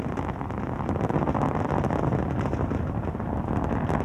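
Space Shuttle Columbia's two solid rocket boosters and three main engines burning during ascent: a steady rocket roar full of dense crackling.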